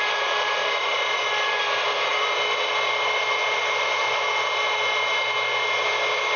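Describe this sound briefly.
Handheld wood router with a 1/2-inch straight bit running at full speed and routing out a black walnut slab in shallow passes.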